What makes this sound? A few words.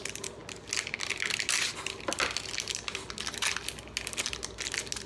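plastic wrapper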